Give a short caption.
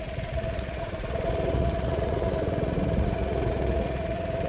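Sport motorcycle engine running at low speed with wind buffeting the microphone, a steady low rumble.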